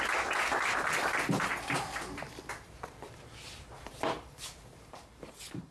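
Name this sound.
applause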